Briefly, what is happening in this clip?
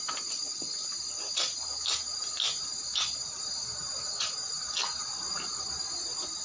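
Crickets chirring steadily in the background, with eating sounds over them: hand-eating from a steel plate, mixing rice and chewing. This gives a scattering of sharp clicks.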